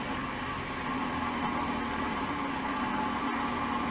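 A Harbor Freight 1x30 bench belt sander running steadily, with a steel knife blank held against the moving belt to grind its profile.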